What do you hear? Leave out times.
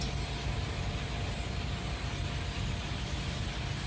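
Steady road and engine noise of a moving car, heard from inside.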